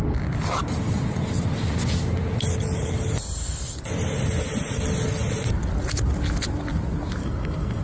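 Aerosol spray paint can hissing in several separate bursts, the longest lasting under two seconds, over a steady low rumble.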